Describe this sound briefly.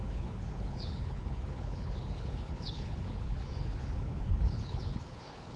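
Birds giving faint, short, high chirps scattered through, over a steady low background rumble.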